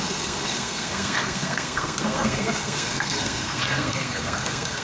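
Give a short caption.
Pork belly sizzling on a tabletop barbecue grill, with a few sharp clicks of metal utensils.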